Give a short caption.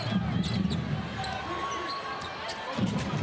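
Live basketball game sound on a hardwood court: a ball dribbling, sneakers squeaking and arena crowd noise.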